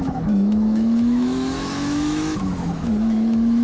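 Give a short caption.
Nissan 180SX drift car's engine heard from inside the cabin, held at high revs through long drifts. The revs dip and climb again several times between corners, with tyres squealing.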